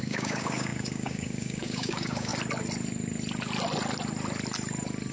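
A wooden canoe being paddled: the paddle dips and splashes in the water, with scattered light knocks against the hull, over a steady low hum.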